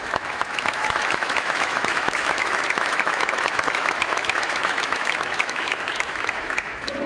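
Congregation applauding, a dense crowd of hand claps that holds steady and fades out near the end.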